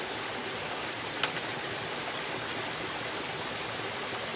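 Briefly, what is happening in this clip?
Small mountain stream spilling over rocks in a little waterfall.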